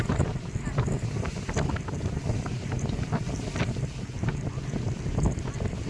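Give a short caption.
A motorboat running at speed on a river.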